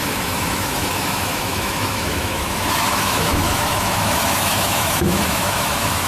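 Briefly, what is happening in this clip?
Raw long-grain rice sizzling in hot oil and tomato paste in a metal pot as it is stirred with a wooden spoon, a steady frying hiss.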